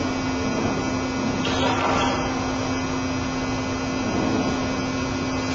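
Steady low electrical hum over a background hiss, with a brief rustle about one and a half seconds in.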